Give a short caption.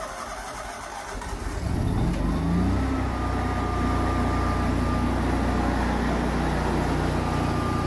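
A couple of sharp clicks.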